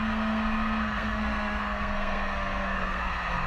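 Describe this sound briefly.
BMW S1000RR inline-four engine heard onboard at track speed.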